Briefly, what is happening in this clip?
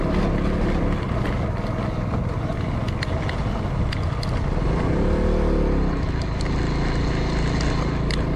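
Motorcycle engine running under way.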